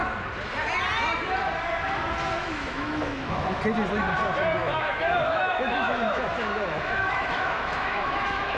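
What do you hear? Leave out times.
Indoor ice rink during a youth hockey game: a steady background of overlapping voices, no words clear, with scattered sharp knocks of sticks and puck on the ice and boards.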